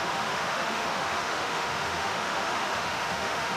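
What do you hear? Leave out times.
Steady rushing noise of a refueling tanker in flight, engines and airflow heard from inside the boom operator's station.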